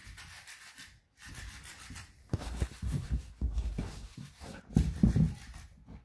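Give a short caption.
A dog scuffling with a mechanical flopping fish toy: irregular rustling, scraping and soft thumps as paws and toy move over the rug and floor, in short spurts with brief pauses.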